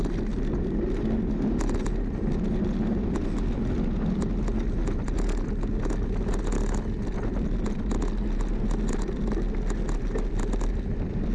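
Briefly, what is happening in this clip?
Loud, steady wind rumble buffeting the microphone of a moving camera, with scattered clicks and rattles.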